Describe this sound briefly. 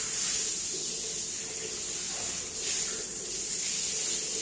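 Water spraying and running over a rug being washed, a steady rush with a faint steady hum beneath it.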